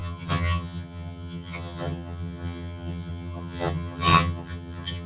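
Metal spoons clinking against ceramic bowls and plates while eating: a handful of separate short clinks, the loudest about four seconds in, over a steady low rumble.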